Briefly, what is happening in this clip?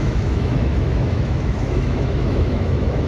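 Long freight train of covered hopper wagons rolling past at close range: a steady, loud noise of steel wheels running on the rails, heaviest in the low end, with no change in level.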